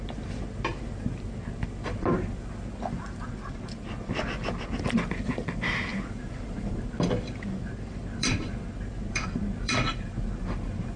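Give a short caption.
Metal knife and fork clinking and scraping on a plate while cutting meat.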